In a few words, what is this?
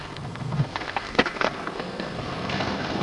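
skateboard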